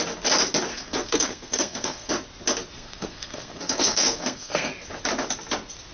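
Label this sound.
plastic clips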